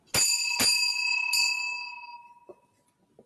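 Sacristy bell struck three times in quick succession, its clear ringing fading away over about two seconds: the signal that the priest is entering to begin Mass.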